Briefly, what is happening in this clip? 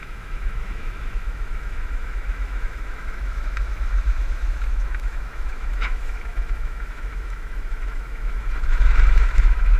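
Wind buffeting the onboard microphone of a land yacht sailing across hard beach sand, with a steady higher whine under the rumble.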